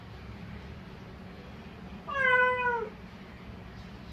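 A tortoiseshell cat gives one drawn-out meow a little over two seconds in, its pitch sagging at the end, as it calls at a closed door for its owner.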